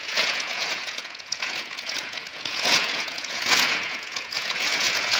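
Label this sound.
plastic bag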